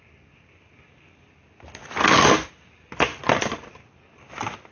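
Cardboard Crayola marker box handled and moved, a series of scraping, rustling noises starting about two seconds in, the first one the loudest and longest, followed by three shorter ones.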